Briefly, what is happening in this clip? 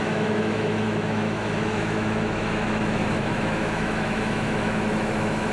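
Claas self-propelled forage harvester running under load as it chops grass silage and blows it through its spout into a trailer, a Claas tractor running alongside.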